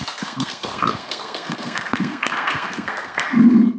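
Audience applauding with many hand claps, with a cough about a second in and a brief, louder low sound near the end.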